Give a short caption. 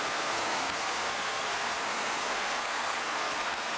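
Heavy rain pouring down steadily, a dense, even hiss that neither builds nor fades.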